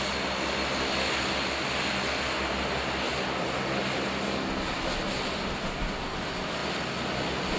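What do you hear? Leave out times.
Bombardier Dash 8 Q400's twin Pratt & Whitney PW150A turboprops running at taxi power: a steady propeller drone with a high turbine whine.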